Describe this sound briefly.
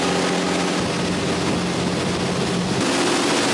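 A ferry's engines running steadily, heard from on board over a rush of water and wind noise.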